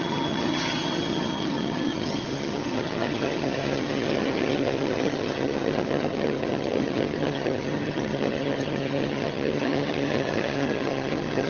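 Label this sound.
freight train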